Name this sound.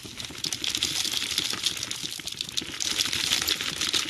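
dirt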